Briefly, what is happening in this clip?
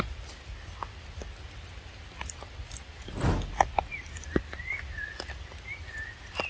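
Macaques chewing and handling pieces of mango: scattered soft clicks and smacks.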